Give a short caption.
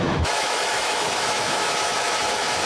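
Boeing 737's jet engines running as the airliner taxis.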